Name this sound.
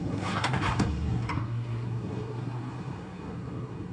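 car engine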